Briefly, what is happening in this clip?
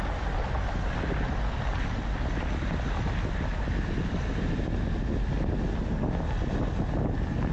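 Steady wind buffeting on the microphone over the running noise of a car being driven, with no change in level.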